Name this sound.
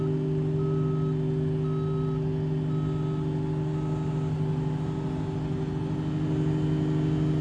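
forklift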